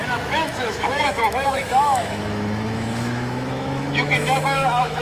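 A car driving past on the street, its engine note rising steadily from about one and a half seconds in as it accelerates. Distant voices are heard over and around it.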